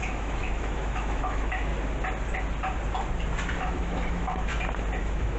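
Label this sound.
dripping water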